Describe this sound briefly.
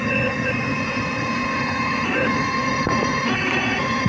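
Diode laser engraver's stepper motors whining as the head traces a circuit-board pattern into vinyl film.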